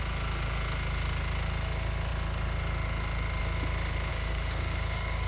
白坑村, Huxi Township - Agricultural machines
Next to farmland, Small village, Agricultural machines
Zoom H2n MS+XY